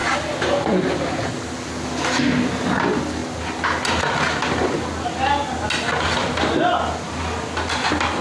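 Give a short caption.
Long metal stirring paddle scraping and clanking against the sides and bottom of a large aluminium cooking pot as a big batch of diced potatoes and radish pods is stirred, over a steady low hum.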